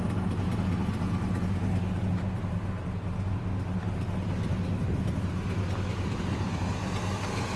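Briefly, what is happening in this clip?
The original 400 cubic-inch V8 of a 1968 Buick GS 400 idling steadily.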